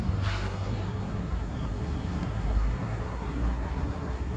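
Steady outdoor background noise dominated by a low, fluctuating rumble, with a brief swish about half a second in.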